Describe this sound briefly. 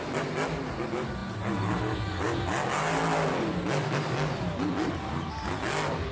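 Grave Digger monster truck's supercharged V8 revving hard, its pitch rising and falling again and again as the truck drives and jumps.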